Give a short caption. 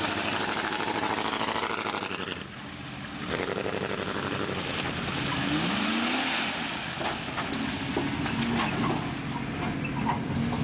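Dodge Power Wagon pickup trucks' engines revving repeatedly, the pitch rising and falling, as the trucks churn through deep mud and water, with a constant rush of splashing and wheel noise underneath.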